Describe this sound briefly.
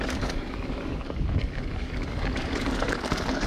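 Specialized Status 160 mountain bike descending a rough, chunky trail: tyres rumbling over dirt and rock, with a constant run of sharp clattering knocks from the bike. Wind rushes on the microphone, and a steady low buzz runs underneath.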